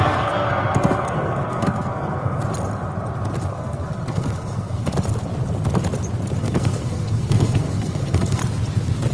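Several horses galloping on a dirt track: a quick, uneven drumming of hoofbeats over a low rumble.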